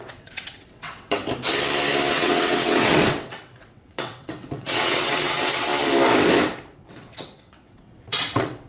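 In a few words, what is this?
cordless ratchet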